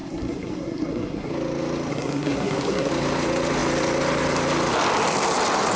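Small go-kart engine held at full throttle, its pitch steady at the governed top speed (about 22 mph) while it grows louder as the kart approaches. About four and a half seconds in, the kart comes close and the sound turns into a rougher, noisier rush.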